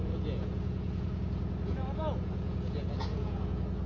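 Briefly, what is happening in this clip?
A fishing boat's engine running steadily at low revs.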